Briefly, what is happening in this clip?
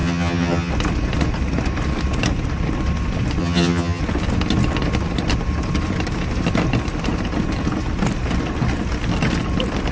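Parcel packaging being handled and opened by hand: plastic mailer and cardboard rustling, crinkling and tearing, with many small crackles and clicks over a steady background hiss.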